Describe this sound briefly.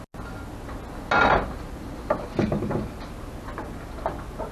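A stirring utensil tapping and scraping against the side of a stainless steel stockpot in irregular clicks.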